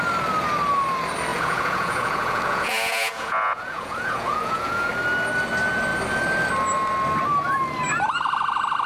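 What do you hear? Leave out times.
Several emergency vehicle sirens sounding together, slow wailing sweeps up and down that overlap.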